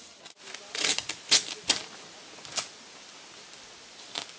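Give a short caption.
Plastic house wrap being torn and handled over a window opening.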